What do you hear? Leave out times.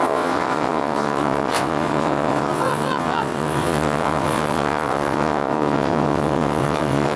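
Skateboard wheels rolling on wet asphalt, a steady rolling rumble and hiss, with a few sharp clacks of the board along the way.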